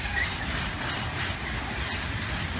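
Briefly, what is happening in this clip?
Empty open-top freight wagons (Eas/Eaos/Eanos types) rolling past, their steel wheels running steadily over the rails.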